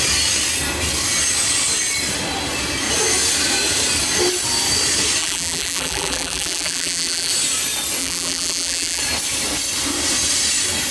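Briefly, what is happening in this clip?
Freight train of tank cars and covered hoppers rolling past: steady rumble and clacking of steel wheels on the rails.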